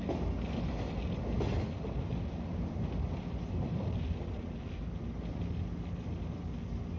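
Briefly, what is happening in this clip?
Cabin sound of a 113 series electric local train running on the rails and drawing into a station.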